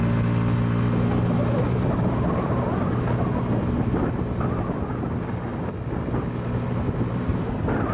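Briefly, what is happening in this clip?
Motorcycle engine under way.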